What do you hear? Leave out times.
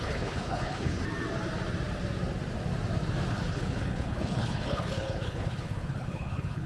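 Amusement park ambience.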